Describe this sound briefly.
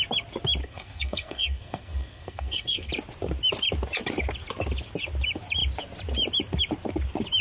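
Young Rhode Island Red chicks peeping over and over in short, high, falling calls, amid tapping and scuffling on cardboard.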